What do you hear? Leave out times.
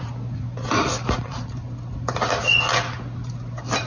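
Chef's knife chopping fresh rosemary on a wooden cutting board: irregular knocks of the blade on the board.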